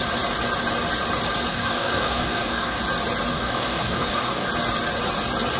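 Steady background hum and hiss, even throughout, with no distinct events.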